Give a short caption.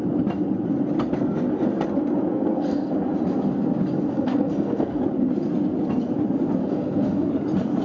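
Narrow-gauge field railway train running.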